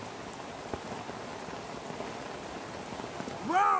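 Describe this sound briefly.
Steady rain falling, an even hiss with scattered drop ticks.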